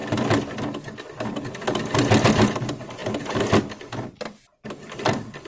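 Sewing machine stitching the binding that forms the wire channel on a cloth face mask. It runs steadily, stops for a moment about four seconds in, then starts stitching again.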